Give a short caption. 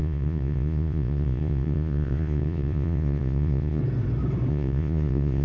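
Steady low rumble of a car travelling at highway speed, heard from inside the car: engine, tyre and wind noise with no sudden changes.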